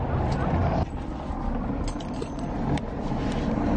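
Steady street and traffic noise with a few sharp clicks and knocks of someone opening a car door and climbing into the driver's seat.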